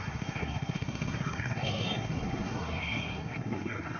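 Women's voices calling out over a motor vehicle engine running close by, its low, fast pulsing strongest in the first half. A brief shrill tone cuts in about two seconds in.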